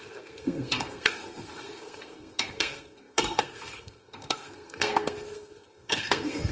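Metal spoon stirring chicken and potatoes frying in masala in a steel pot: irregular scrapes and knocks against the pot with sizzling in between.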